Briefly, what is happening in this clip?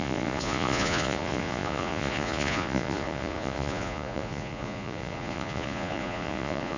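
Carriages of the Dharmawangsa passenger train rolling past close by on ballasted track: a steady rumble and rattle of wheels and bogies, with scattered sharp clicks over the rail joints.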